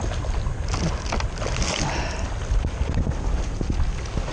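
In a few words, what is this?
wind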